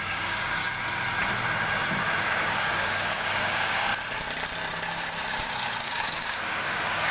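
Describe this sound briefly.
Wood lathe spinning a square timber blank while a hand-held turning tool roughs it down to a cylinder: a steady hissing scrape of the tool cutting the wood.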